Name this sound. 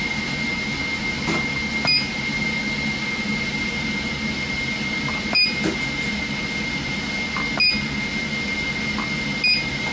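touchscreen beep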